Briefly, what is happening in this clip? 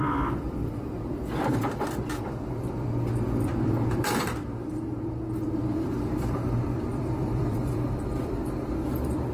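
Weaned calves mooing in a cattle handling chute.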